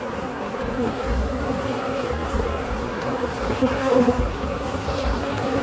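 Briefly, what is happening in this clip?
A colony of honeybees buzzing steadily around an opened hive as brood frames are lifted out, with a low rumble underneath.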